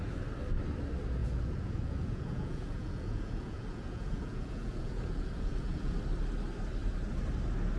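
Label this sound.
vehicle engine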